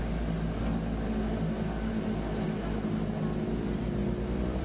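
Floatplane's propeller engines running steadily, heard from inside the cabin as it moves across the water on its floats, with a thin high whine over the low drone.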